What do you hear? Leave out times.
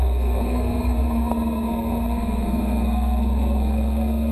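Motorcycle engine running steadily under way on a winding road, heard from the bike itself.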